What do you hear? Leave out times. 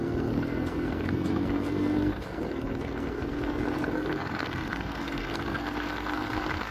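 Italika 125Z's single-cylinder four-stroke engine accelerating hard through the gears.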